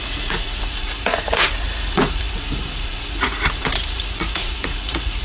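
Scattered light clicks and taps of hands handling a clear acrylic stamp and card stock on a plastic stamp-positioning tool, a dozen or so small knocks at uneven intervals.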